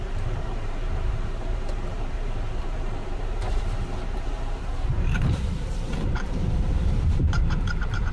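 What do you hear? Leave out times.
2008 Kia Carnival's 2.9-litre turbo-diesel engine idling steadily, heard from inside the cabin as a low rumble.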